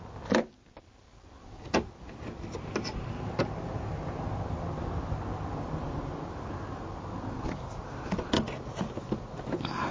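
Clicks and knocks of plastic interior trim being handled and worked loose by hand, over a steady low rushing background.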